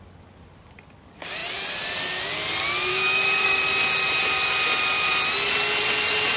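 Cordless drill with a 35 mm Forstner bit boring a hinge-cup recess into bamboo plywood. The motor starts suddenly about a second in, its whine rises in pitch over the next second, then runs steady until it stops at the very end.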